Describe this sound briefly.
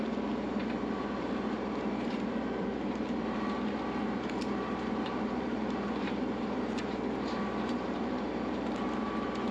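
Kubota L3301 tractor's three-cylinder diesel engine running steadily and loud, with a few sharp cracks of brush and wood breaking.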